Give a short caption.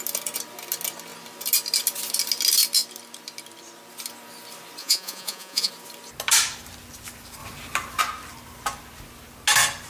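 Light metallic clinks and taps of pressed-steel toy parts being handled and fitted together.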